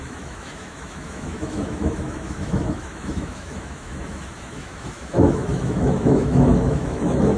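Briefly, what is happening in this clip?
Rolling thunder.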